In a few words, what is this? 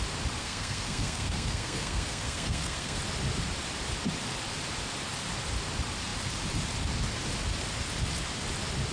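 hiss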